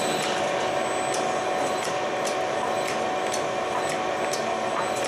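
South Bend lathe being jogged through its VFD: faint clicks about two a second as the spindle is nudged in short moves, over a faint steady whine. A high whine cuts off with a click about half a second in.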